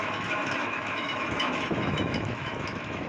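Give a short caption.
Anchor chain running out over the gypsy of a deck anchor windlass as the anchor is let go on its handwheel brake.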